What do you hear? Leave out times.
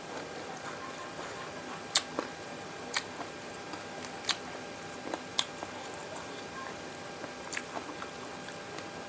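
Chewing and biting on a mouthful of fried tilapia.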